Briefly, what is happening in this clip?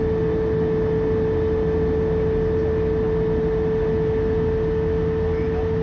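Cabin noise of a jet airliner climbing after take-off: the turbofan engines and airflow make a steady loud rush with a low hum and a constant whine.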